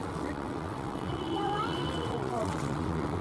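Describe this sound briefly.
Urban outdoor ambience.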